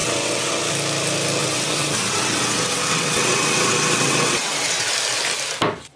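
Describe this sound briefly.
Scattered knocks and clicks of a wooden board being handled.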